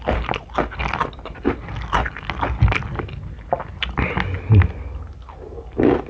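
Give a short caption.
Close-up chewing of sukro, crunchy flour-coated peanuts, eaten by hand: a steady run of sharp, irregular crunches from the mouth.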